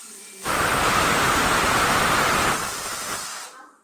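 New Shivam pressure cooker on a gas burner letting off its whistle: a loud jet of hissing steam starts sharply about half a second in, holds for nearly three seconds, then dies away. It is a test whistle, showing whether the new cooker builds pressure and whistles properly.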